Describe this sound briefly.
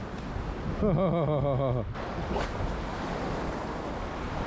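Strong wind rushing over the microphone, with choppy water lapping at the shore.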